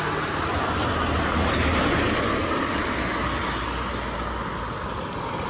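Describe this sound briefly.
Cars driving past on a road.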